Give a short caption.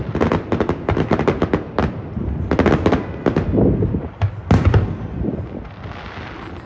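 Aerial fireworks display.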